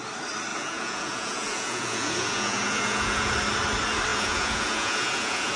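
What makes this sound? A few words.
vacuum cleaner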